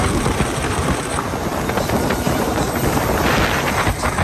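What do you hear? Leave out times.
Motorboat running across open water, with heavy wind buffeting the microphone as a steady, loud rush.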